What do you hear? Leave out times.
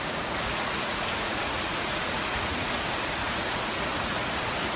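Steady rain falling on a street and trees, an even hiss throughout.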